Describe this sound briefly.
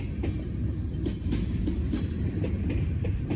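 Freight train tank cars rolling past close by: a steady low rumble of steel wheels on the rails, with frequent irregular clicks and clacks.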